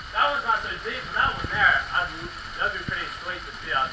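Unclear talking voices over the steady rush of a small waterfall.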